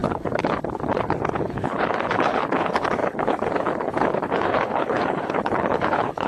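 Wind buffeting the camera microphone: a steady, loud rushing noise with no pause.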